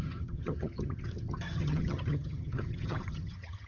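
Small boat's motor running at trolling speed with a steady low hum, mixed with scattered clicks and knocks. The motor dies away near the end.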